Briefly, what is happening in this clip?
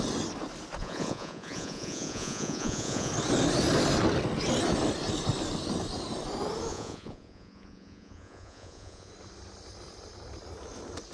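1/5-scale ARRMA Outcast electric RC truck driven hard on loose dirt: brushless motor whine and tyres spraying dirt, loud for most of the stretch with a few brief dips.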